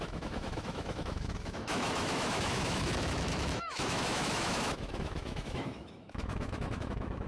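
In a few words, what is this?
anti-aircraft gun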